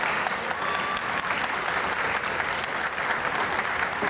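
Large arena audience applauding, a steady dense clapping.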